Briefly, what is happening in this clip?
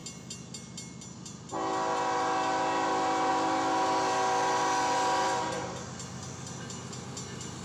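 Horn of a BNSF GE ES44C4 locomotive sounding the grade-crossing signal.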